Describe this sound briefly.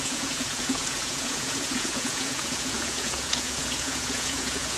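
Steady sound of running water with no break.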